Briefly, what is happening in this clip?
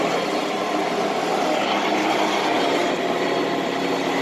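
Upright vacuum cleaner running loud and steady as it is pushed over carpet, vacuuming up dead cockroaches, with a steady motor hum under the rush of air and small swells as the head moves.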